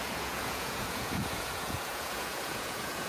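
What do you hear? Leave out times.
Shallow rocky stream rushing over stones and small cascades in a steady, even hiss of running water.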